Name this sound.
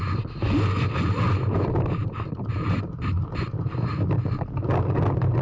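paintball gun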